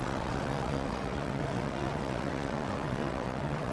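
Steady rushing background noise with a low hum underneath, even throughout and without distinct knocks or cuts.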